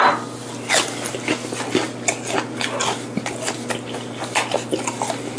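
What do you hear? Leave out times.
Close-miked chewing of a mouthful of vinegar-cured mackerel with raw onion and radish sprouts: crunchy, with many small irregular clicks of teeth and food.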